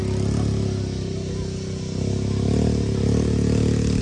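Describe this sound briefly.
Engine running steadily.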